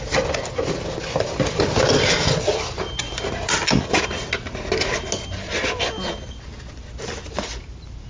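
Hands unpacking a parcel: packaging rustling with scattered light clicks and knocks, and one sharp click about three and a half seconds in. It goes quieter toward the end.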